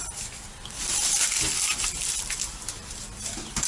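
Plastic packaging crinkling and rustling as a new, unissued helmet-liner sweatband is unwrapped by hand, with one sharp click just before the end.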